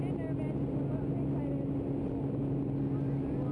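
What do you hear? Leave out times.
Small propeller plane's engine, heard inside its cabin: a loud, steady drone that holds an even pitch, with faint voices talking under it.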